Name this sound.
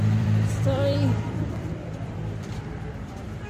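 vehicle engine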